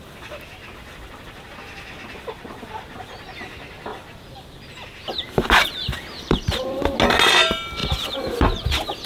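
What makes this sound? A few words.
knife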